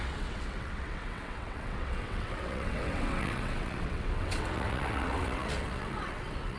Beitou District - Commuting time street
in front of the Drinks and fried chicken shop, Commuting time street, Sony PCM D50 + Soundman OKM II